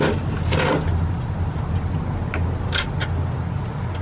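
Lid of a red metal-framed glass lantern being closed and latched shut: a few sharp clicks and knocks near the start and about a second in, then lighter ticks later on, over a steady low rumble.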